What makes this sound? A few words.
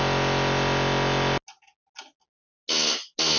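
power tool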